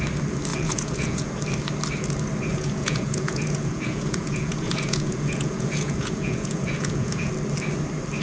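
Knife scraping the seed-filled core out of a halved guava: soft scraping with small scattered clicks over a steady low hum. A faint regular tick repeats about three times a second.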